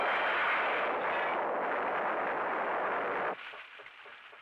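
Loud, dense rush of tornado wind that cuts off suddenly about three and a half seconds in. A teletype printer then clatters at about four or five strokes a second.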